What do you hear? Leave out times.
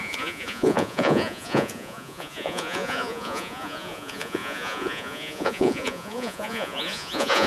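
Overlapping voices of players and onlookers talking and calling out around the pitch, with several loud shouts.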